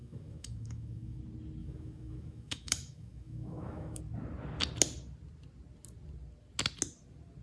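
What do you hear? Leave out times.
Slime being worked by hand: scattered sticky clicks and pops.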